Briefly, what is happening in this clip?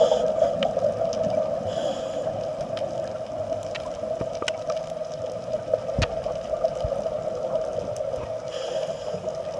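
Muffled underwater sound of scuba diving.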